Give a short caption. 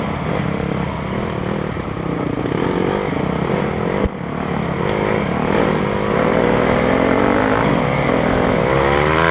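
2013 Yamaha YZ250F's 250 cc four-stroke single-cylinder engine revving up and falling back over and over while riding, heard from the rider's helmet.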